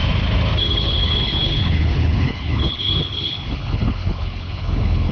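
Auto-rickshaw engine running as it drives through city traffic, heard from inside the open cab. Two short high-pitched horn toots sound, about half a second in and about two and a half seconds in.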